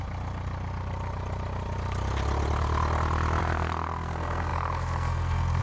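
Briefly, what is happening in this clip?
1946 Cessna tail-dragger's propeller engine running as the plane taxis on the ice.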